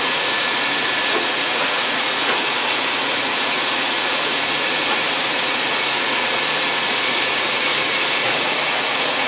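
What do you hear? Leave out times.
1997 Fadal VMC4020 CNC vertical machining center running, a steady whir with a thin high whine held throughout, as its table traverses along the X axis.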